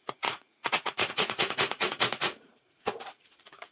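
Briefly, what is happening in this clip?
Metal hand tools clicking and tapping at irregular intervals.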